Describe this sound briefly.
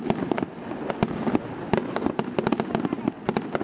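Aerial fireworks shells bursting in quick, irregular succession.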